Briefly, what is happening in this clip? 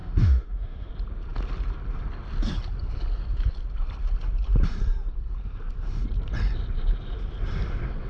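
Wind buffeting the microphone over water sloshing around a stand-up paddleboard.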